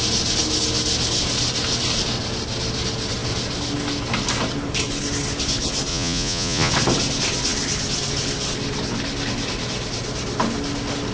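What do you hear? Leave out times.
Hand wet-sanding of a clear urethane coat on a wooden glove box door with 500-grit wet/dry sandpaper.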